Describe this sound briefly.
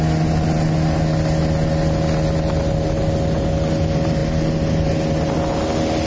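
Parsun T15 BMS two-stroke outboard motor running steadily under way, pushing an inflatable boat, with wind buffeting the microphone.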